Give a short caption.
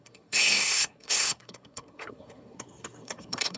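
Tools clicking and knocking on metal parts, with a few short, loud spells of a high rushing noise.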